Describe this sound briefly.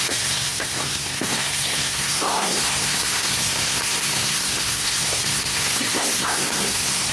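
Shrimp sizzling steadily in hot oil in a metal wok.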